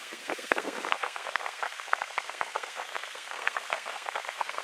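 Senville mini-split outdoor unit running close up: a steady hiss from its fan, with a rapid, irregular patter of small clicks over it.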